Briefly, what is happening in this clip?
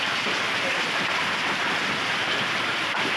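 Heavy rain and hail falling on a street: a steady dense hiss with many small sharp ticks of hailstones and drops striking the ground and roofs.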